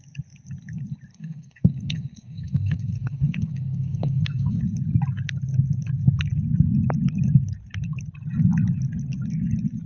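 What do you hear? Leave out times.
Muffled water sloshing and gurgling, heard underwater, with a low uneven rumble that swells and fades and scattered sharp clicks.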